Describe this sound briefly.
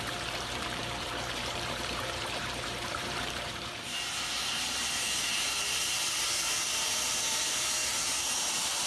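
Steady running and trickling of swimming pool water as the newly refilled pool circulates.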